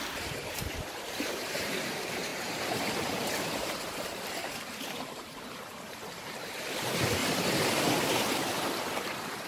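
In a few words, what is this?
waves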